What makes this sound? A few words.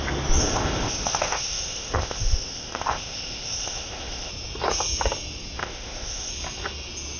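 cicada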